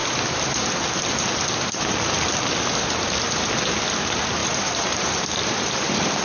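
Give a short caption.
Steady rain falling on small container ponds, drops splashing onto the water surfaces and the ground around them in an even, unbroken noise.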